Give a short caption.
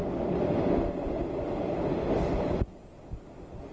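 Electric suburban train running, heard from inside the carriage: a steady rumble of wheels on rail and running gear.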